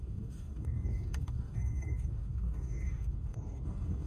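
A car driving, heard from inside the cabin: a steady low rumble of the moving car.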